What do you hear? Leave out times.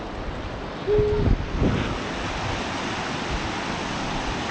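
Small surf waves washing up onto a sandy beach: a steady foamy wash and hiss of shallow water over sand.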